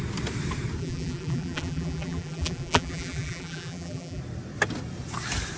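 Minivan side-door handle pulled three times, its latch giving a sharp click each time while the door stays frozen shut. Underneath runs the steady low rumble of the running van and its heater.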